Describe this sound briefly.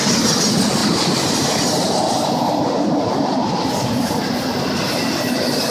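Double-stack container freight train rolling past close by: a steady rumble and clatter of wheels on rail joints.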